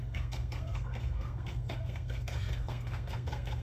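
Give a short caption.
Rapid, irregular clicking and crackling from gloved hands working cheese sticks through flour in a plastic bowl, with faint voices in the background.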